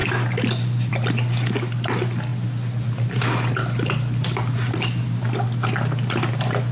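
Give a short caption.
A pit bull lapping and snapping at floating treats in a stainless steel bowl of water.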